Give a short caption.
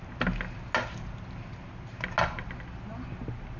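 A utensil knocking and scraping against a cooking pot.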